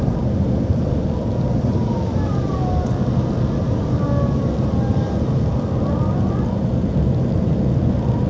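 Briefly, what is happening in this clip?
Local electric train heard from inside the passenger car, running at reduced speed under a strong-wind restriction: a steady rumble throughout.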